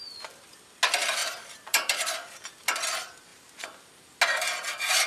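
Metal spatula scraping and clicking on a gas grill's grate as breaded eggplant slices are flipped, in about five short bursts, each with a rush of sizzling as a slice is turned.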